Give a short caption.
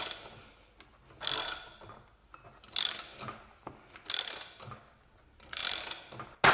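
Ratchet wrench cranking the forcing screw of a bearing puller and splitter to press a tapered roller bearing off a differential pinion shaft.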